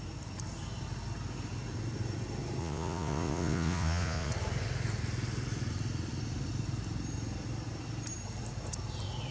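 A passing motor vehicle's engine running steadily, swelling about three and a half seconds in and growing louder again near the end.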